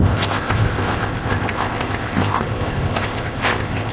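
Footsteps of several people walking on dry dirt and gravel: light scuffs and crunches at uneven intervals.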